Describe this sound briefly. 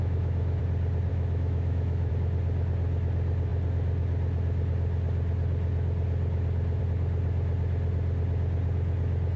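Tugboat's diesel engine running steadily under load while towing a barge: a loud, constant low drone with steady higher tones above it.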